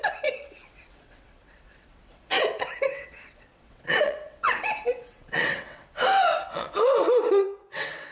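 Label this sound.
laughter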